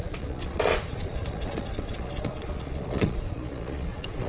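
Small handling noises from screw removal on an opened laptop chassis: a short scrape about a second in, a sharp click a little after three seconds and a few faint ticks, over a low steady hum.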